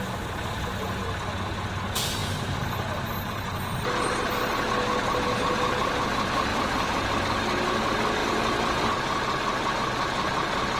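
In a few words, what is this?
truck engine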